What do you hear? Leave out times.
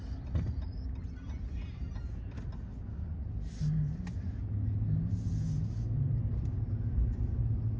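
Car driving, heard from inside the cabin: steady tyre and engine noise, mostly low in pitch, with a few brief louder moments.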